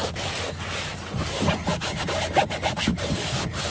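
Microfibre cloth rubbing over a car's textured interior door panel in a run of short, uneven wiping strokes, wiping off sprayed-on cleaning foam.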